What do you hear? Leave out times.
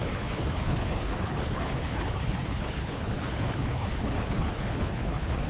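White water of a large mountain waterfall pouring through a rocky gorge, heard from right beside it: a loud, steady rush of water, heaviest in the low end.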